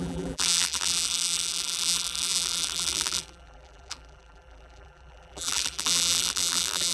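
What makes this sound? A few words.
MIG welder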